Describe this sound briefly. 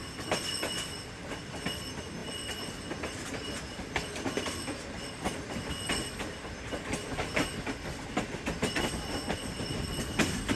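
Karakoram Express passenger coach rolling over the track, its wheels clattering irregularly over rail joints and points, with a high wheel squeal that comes and goes. Heard from an open coach window, with a constant rumble of the running train underneath.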